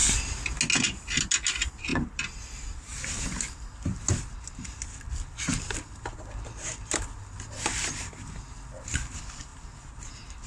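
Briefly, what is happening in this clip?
Irregular clicks, taps and rubbing as hands work rubber heater hoses and plastic fittings onto a heater control valve in an engine bay.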